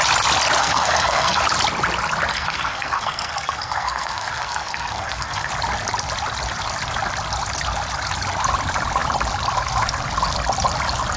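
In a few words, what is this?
water fountain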